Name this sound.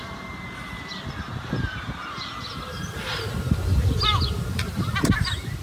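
bird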